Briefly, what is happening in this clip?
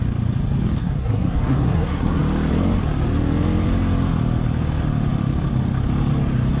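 Husqvarna 300 two-stroke dirt bike engine heard close up from the rider's helmet, revving up and falling back again and again as it is ridden through the gears on a rough trail.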